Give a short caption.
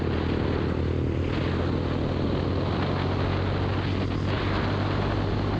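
Mahindra Mojo 300 single-cylinder motorcycle cruising at road speed: a steady engine drone with wind rushing over the camera microphone.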